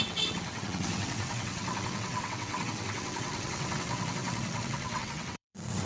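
A motor vehicle engine idling steadily, with a brief cut-out near the end.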